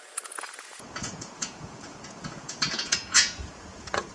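Clicks, knocks and scrapes of a heavy metal mainframe base plate being handled and turned over on a wooden deck, with the loudest knock about three and a half seconds in.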